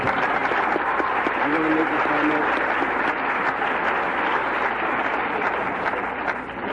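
Audience applauding, a dense steady clapping that eases off near the end, with a brief voice heard through it about two seconds in.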